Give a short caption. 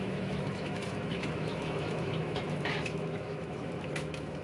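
An egg frying in hot oil in a steel wok, with a steady sizzle throughout and occasional light scrapes and taps of the metal wok spatula against the pan.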